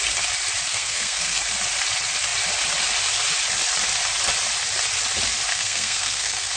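Marinated chicken breast pieces frying in hot oil in a non-stick pan: a steady sizzling hiss.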